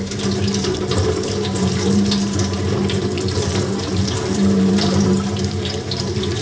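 Kitchen tap running, the water stream splashing into the sink over hands and a wooden paint-stirring tool as water-based paint is scrubbed off it. The running water cuts off abruptly near the end.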